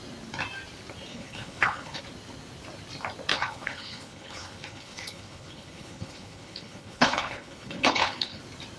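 Boiled penne being tipped by hand from a plastic tub into thick white sauce in a pot: faint, scattered soft taps and clicks, with a few louder ones near the end.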